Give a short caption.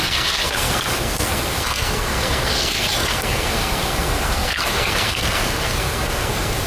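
Soft, irregular splashes and laps of water around a fishing kayak's hull, over a low steady rumble.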